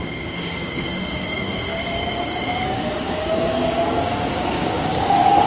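Keikyu 2100-series electric train pulling away, its traction motor whine rising steadily in pitch as it picks up speed. A steady high whine cuts off about halfway through.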